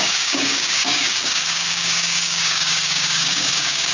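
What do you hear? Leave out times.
Bamboo shoot slices stir-frying in an aluminium wok: a steady sizzle under a metal spatula scraping and clacking against the pan.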